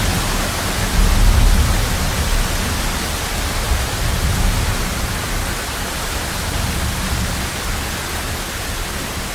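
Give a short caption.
Thunderstorm.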